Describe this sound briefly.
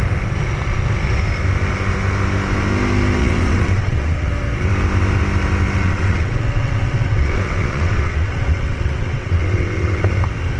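KTM 690 SMC supermoto's single-cylinder engine running under way at road speed.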